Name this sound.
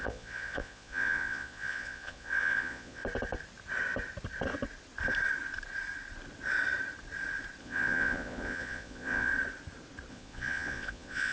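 breathing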